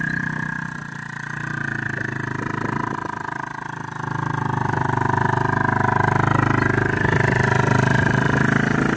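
Suzuki quad bike engine running as it tows a fertiliser spreader over rough hillside ground. It grows louder from about halfway as the quad comes close.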